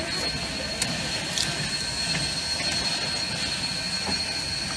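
Denver & Rio Grande Western 315, a 2-8-0 steam locomotive, rolling slowly tender-first along the track: a steady low rumble of wheels on rail with a few light clicks.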